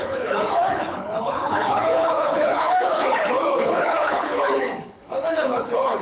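Several voices talking over one another, breaking off briefly about four and a half seconds in.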